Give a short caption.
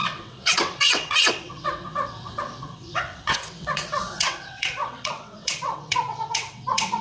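Chakor partridge calling.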